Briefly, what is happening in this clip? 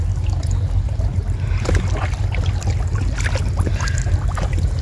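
Small splashes and trickling water in a shallow weedy pond.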